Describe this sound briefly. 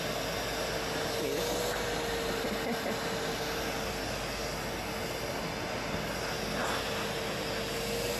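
Vacuum cleaner running with a steady whine, its hose nozzle against a horse's muzzle.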